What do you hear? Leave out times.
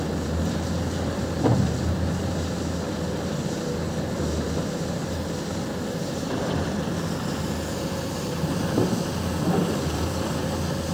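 Heavy diesel machinery running steadily.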